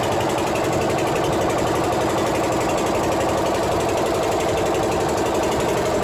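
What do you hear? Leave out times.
Small river boat's engine running steadily while under way, loud and close.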